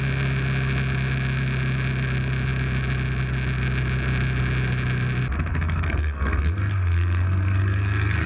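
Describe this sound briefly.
BMW F650 motorcycle engine running under way with wind rush.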